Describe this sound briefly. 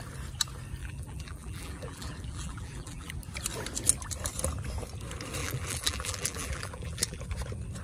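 Retriever puppies standing in shallow water and eating dry kibble from a steel bowl.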